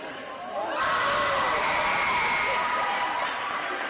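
Gymnasium crowd of basketball spectators breaking into loud cheers and shouts about a second in, with some high-pitched sustained yells, and staying loud.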